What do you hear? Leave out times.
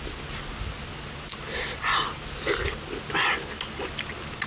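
A fruit slice dabbed and pressed into chili-salt paste in a stone mortar, with scattered sharp clicks and a few short breathy puffs of breath.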